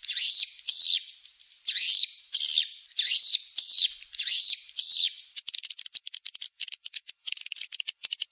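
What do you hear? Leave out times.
Swiftlets twittering, played as a lure call for swiftlet houses.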